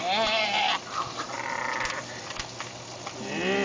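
Children's voices making drawn-out, quavering wordless moans, three in turn, the last one longest and arching in pitch: playacted zombie noises.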